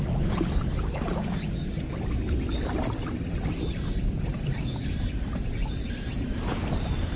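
Steady low wind noise on the microphone, with a few faint scattered ticks.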